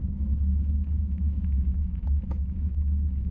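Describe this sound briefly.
Steady low rumble of a vehicle travelling along a rough dirt and gravel track.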